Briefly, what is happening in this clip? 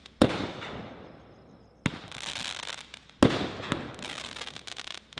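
Brothers Fireworks 'Heavy Metal' 500-gram multi-shot cake firing its shots in sequence.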